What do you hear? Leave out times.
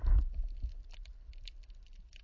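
Underwater sound heard through a diver's camera: a dense crackle of small clicks over a low water rumble.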